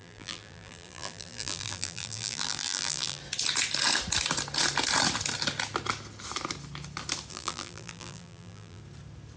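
Foil wrapper of a trading-card pack being torn open and crinkled by hand: a dense run of small crackles, loudest a few seconds in, thinning out toward the end.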